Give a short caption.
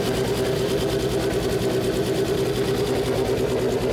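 Turbocharged drift-car engine idling steadily with the bonnet open, a loud even running note with no revving.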